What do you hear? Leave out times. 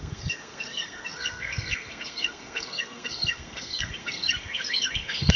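Wedge-tailed eagle chick calling.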